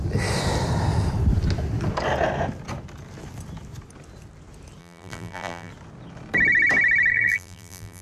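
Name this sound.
phone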